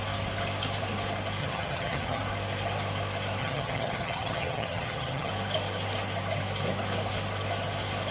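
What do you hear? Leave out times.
An aquarium pump runs steadily with a constant low hum, with water trickling and splashing.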